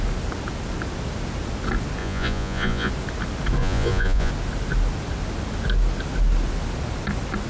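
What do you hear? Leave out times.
Tits pecking and hopping at a wooden seed feeder: irregular light taps and clicks of beaks and feet on the wood and grain, with a few dull low thumps.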